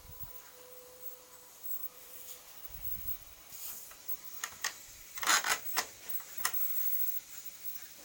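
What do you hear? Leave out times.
Lidded plastic food containers being handled and stacked.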